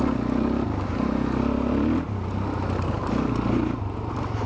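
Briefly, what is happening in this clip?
Suzuki DR-Z400SM's single-cylinder four-stroke engine under way on a dirt trail.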